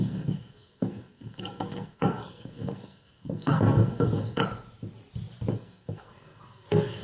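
Wooden pestle knocking and grinding cashew nuts in a wooden mortar, in a run of irregular thuds and scrapes. A sharp knock near the end.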